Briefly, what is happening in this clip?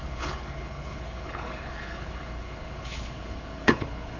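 Light metallic clinks of a hex key and a steel straightedge being handled on a guitar neck.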